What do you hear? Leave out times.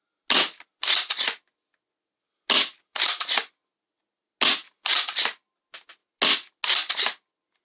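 Worker Seagull spring-powered foam dart blaster, fitted with a 210 mm barrel and 250 mm spring, being primed and fired repeatedly.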